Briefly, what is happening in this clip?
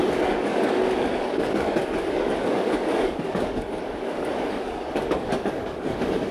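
Talgo sleeper train running on the rails, heard from inside the carriage.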